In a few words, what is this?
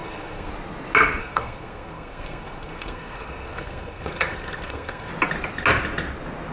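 kitchen utensils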